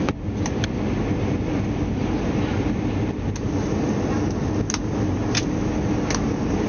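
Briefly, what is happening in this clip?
Steady cabin noise of an Airbus A320 on approach, heard inside the cabin: engine and airflow noise, heaviest in the low end.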